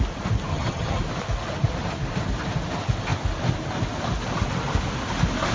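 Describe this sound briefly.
Steel waterwheel turning in a river, its paddles splashing and churning through the rushing water.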